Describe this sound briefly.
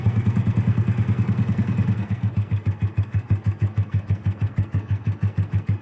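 Royal Enfield Bullet 350's single-cylinder four-stroke engine starting and running at a fast idle.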